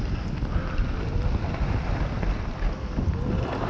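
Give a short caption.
Wind buffeting the microphone on a ski descent, with the hiss of skis sliding over snow swelling and fading between turns.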